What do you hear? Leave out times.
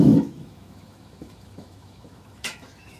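Gas burner of a home-made foundry furnace running loud and steady.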